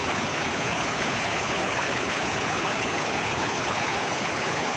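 Muddy monsoon floodwater rushing over a concrete weir and tumbling down in white water: a steady, unbroken rush.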